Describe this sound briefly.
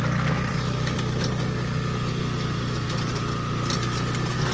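An engine running steadily while it pulls a wheeled roping-dummy sled.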